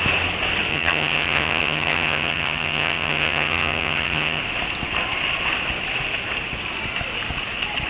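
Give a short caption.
Swimmers splashing through pool water with their arm strokes, a continuous churning and slapping of water.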